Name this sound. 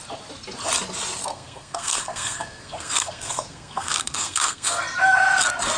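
rooster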